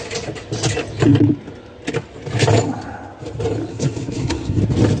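Gloved hands handling a refrigerator's aluminum evaporator coil and its defrost-heater wiring: scattered light metal clinks, rattles and knocks with rustling between them, with louder knocks about a second in and again in the middle.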